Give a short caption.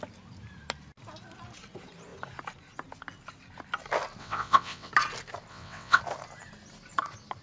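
Several knives chopping red chillies on round wooden chopping boards.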